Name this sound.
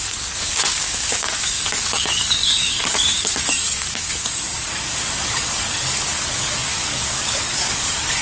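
stream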